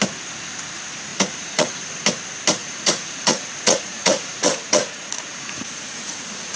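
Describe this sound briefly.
Hammer striking bamboo.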